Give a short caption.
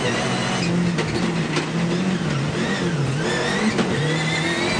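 Rallycross car's engine heard from inside the cockpit at racing speed, its pitch climbing through the revs and dropping again many times with gear changes and lifts for corners, ending in a long steady climb. Tyre and gravel noise runs underneath.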